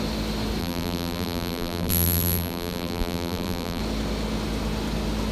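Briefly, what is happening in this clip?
Automatic powder-coating booth running: a steady hum and rush of air from the extraction and spray guns.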